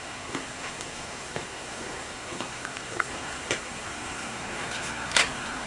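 A Shiba Inu's claws clicking on concrete as it walks up: sparse light ticks, then two louder clicks near the end.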